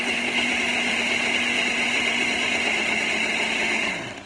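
Countertop blender with a glass jug running steadily, blending a smoothie of banana, crackers and condensed milk. The motor is switched off about four seconds in, its pitch falling as it spins down.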